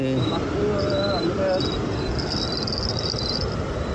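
Crickets chirping in a high trill, loudest around the middle, over a steady background hiss. A short voice sound comes at the very start and brief voice-like sounds about a second in.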